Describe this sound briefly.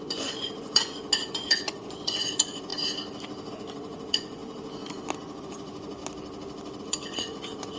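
A metal spoon clinking and scraping on a plate in short irregular taps while eating, over a steady low hum.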